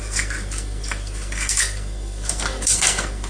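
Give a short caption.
Scallops being shucked with knives: shells and blades clicking and scraping against each other and against a metal baking tray of cockles, in irregular clatters.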